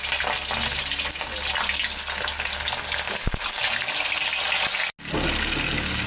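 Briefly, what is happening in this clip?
Food sizzling and crackling as it fries in a little oil in a wok.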